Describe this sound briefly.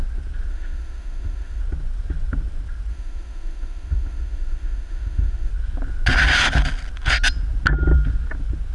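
Footsteps and camera handling noise while walking through fire-gutted rooms: a low rumble with scattered small crunches and knocks of debris underfoot, over a faint steady high whine.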